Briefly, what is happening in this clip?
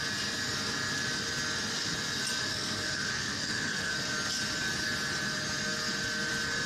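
Pillow-type flow-wrap packing machine running as it wraps stacks of plastic cups in film: a steady mechanical whirring hiss with a faint steady whine.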